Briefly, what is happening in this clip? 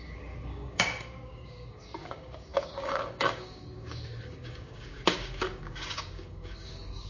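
Plastic knocks and clicks as a thermos flask's pink stopper and lid are fitted and turned by hand: a few sharp clacks.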